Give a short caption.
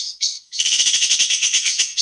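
Eurasian magpie giving its harsh, rapid rattling chatter in three runs.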